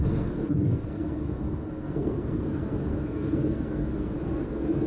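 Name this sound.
tram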